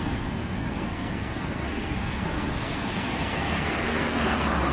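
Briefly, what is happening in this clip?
Road traffic going by close at hand: a steady rush of tyre and engine noise that swells several times as vehicles pass.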